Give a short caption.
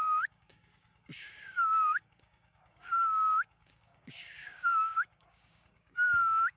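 A dog whining in a string of about ten high, drawn-out cries, each dropping a little in pitch.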